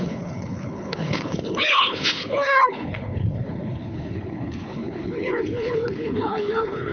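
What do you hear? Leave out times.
A young child's voice.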